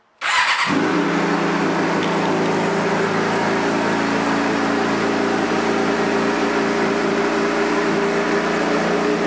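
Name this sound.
motorcycle engine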